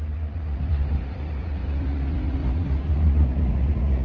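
Diesel engine of a heavy truck carrying a huge boulder, running under load with a low, steady rumble.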